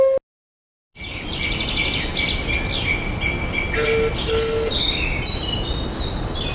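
A flute tune ends on a held note just under half a second in. After a moment of silence, many birds chirp and sing over a faint outdoor background.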